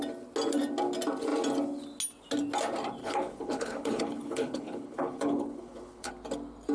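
Socket ratchet wrench clicking on a rusted blade nut while a pipe wrench holds the flat steel blade. Metal knocks against the rusty steel housing ring after each hit.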